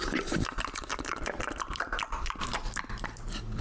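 Rapid, wet mouth sounds made close to a handheld recorder's microphone: tongue clicks and lip smacks, many a second.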